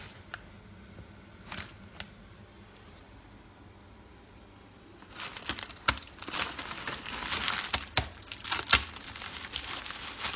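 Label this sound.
noodle packet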